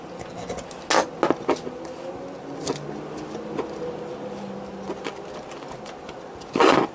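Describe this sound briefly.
Steel wire brush scrubbing a rusty axe head in rapid strokes.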